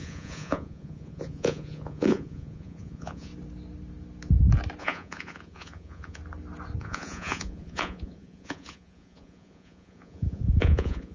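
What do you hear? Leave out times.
Apple Pencil 2 cardboard packaging being handled: papery rustling and sliding as the box and paper insert are drawn out, with scattered dull knocks as pieces are set on the desk.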